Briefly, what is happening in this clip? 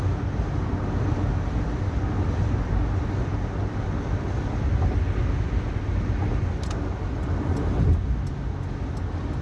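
Steady road and engine rumble of a car driving on a freeway, heard from inside the car.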